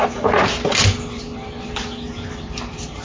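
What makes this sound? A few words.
handling noise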